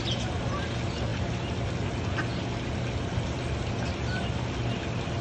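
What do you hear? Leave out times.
Steady outdoor background hum with faint, scattered short bird chirps.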